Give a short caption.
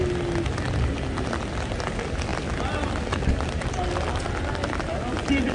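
Rain falling on a wet city street, with a steady low rumble of traffic and indistinct voices of passers-by. A single sharp knock sounds late on.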